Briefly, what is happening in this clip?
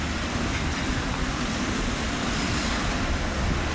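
Street traffic.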